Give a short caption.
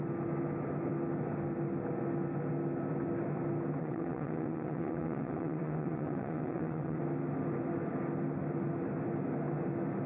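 Airbus A320 jet engines at taxi idle heard from inside the passenger cabin: a steady hum with a thin high whine over it.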